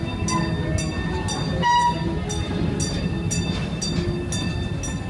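Park steam train running, with a bell ringing steadily about twice a second over the low rumble of the cars. A brief sharp, high tone stands out about two seconds in.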